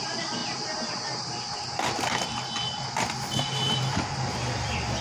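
Plastic cassette cases clacking a few sharp times as a hand rummages through a pile of sealed audio cassettes. Under it runs a steady high background hiss and a low hum, with faint high-pitched tones twice.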